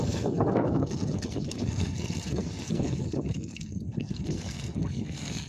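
Wind rumbling on the microphone over the splashing and sloshing of shallow muddy water as a man wades and gropes in it with his hands.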